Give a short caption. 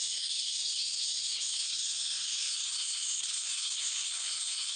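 Timber rattlesnake rattling its tail.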